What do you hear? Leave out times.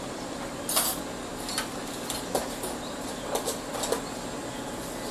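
Scattered light clinks and knocks of kitchen utensils against bowls and a metal tray, over a steady low machine hum.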